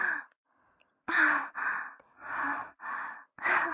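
A woman's heavy, breathy sighs and panting breaths, faintly voiced, about five in quick succession roughly every half second.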